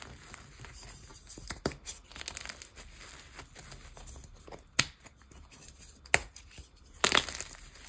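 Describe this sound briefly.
Blocks of gym chalk crushed and broken by hand in loose cornstarch: irregular crunching and crumbling, with sharp snaps now and then as pieces break.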